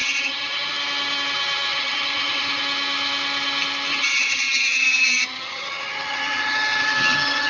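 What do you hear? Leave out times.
Cordless rotary tool with a small cutting disc running with a steady whine while it cuts through the sheet-metal shield on a phone motherboard, with several spells of harsh grinding as the disc bites into the metal.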